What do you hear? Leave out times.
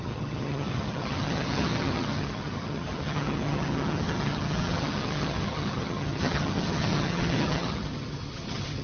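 Sea surf breaking on the beach.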